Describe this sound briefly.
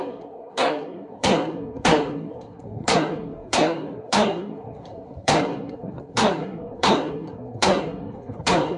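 Diamondback 5.56 AR pistol fired semi-automatically.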